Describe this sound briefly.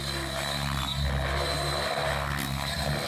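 Align T-REX 700E electric RC helicopter in flight: its main rotor blades beat steadily over a steady high whine. The sound swells louder and falls back several times as it moves about in low passes.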